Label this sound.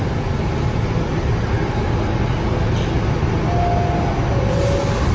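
subway train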